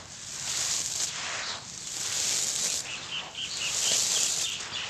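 Dry sand-cement powder crumbled by hand and poured back onto the heap, a grainy hissing patter that swells and fades several times. A quick run of high chirps sounds briefly in the middle.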